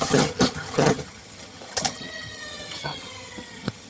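Hands handling a package: a few sharp rustles and clicks, the loudest about a second in. After that comes a faint drawn-out whine that slowly falls in pitch, then a couple of light ticks.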